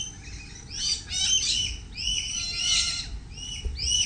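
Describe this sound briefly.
Several birds calling almost without pause: clusters of rapid, high chirping notes, one after another with short gaps, mixed with some harsher squawks.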